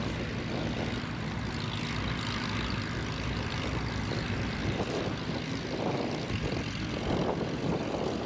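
Avro Lancaster bomber's four Rolls-Royce Merlin piston engines running at taxi power, with a steady, loud propeller drone as the aircraft rolls past.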